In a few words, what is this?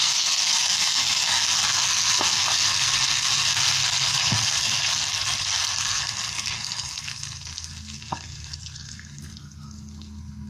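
sizzling ghee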